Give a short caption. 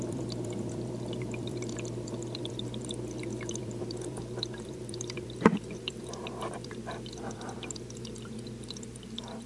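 Aquarium water circulating with a steady low hum from the tank's filter, heard from inside the tank.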